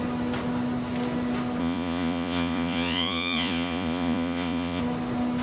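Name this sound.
paper cutter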